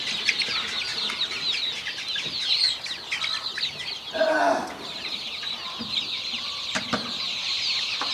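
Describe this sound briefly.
A large flock of young chickens in a crowded poultry house peeping continuously in a dense, high-pitched chorus of overlapping short calls.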